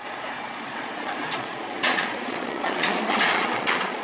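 San Francisco cable car passing close by, its wheels and running gear clattering on the rails. From about halfway through, the clatter comes as a string of loud, sharp rattles.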